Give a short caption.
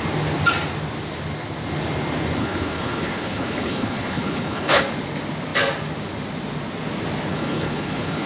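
Steel ladle clanking against a large steel wok.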